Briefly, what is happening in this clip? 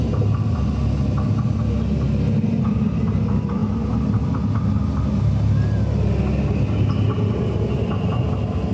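A vehicle engine running steadily under the rolling metal fish float, a continuous loud low rumble with a hum over it.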